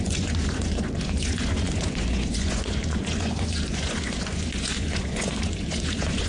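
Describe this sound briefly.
Sticky, stringy homemade slime of glue and shaving-cream foam being kneaded and pulled apart by hand: a continuous run of small wet crackles and sticky pops. The slime is very sticky and stringy.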